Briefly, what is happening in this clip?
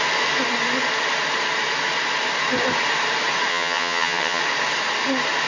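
Bee vacuum's motor running steadily, sucking up honey bees.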